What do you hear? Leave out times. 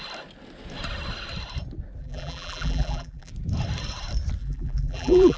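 Spinning reel being cranked to reel in a hooked fish.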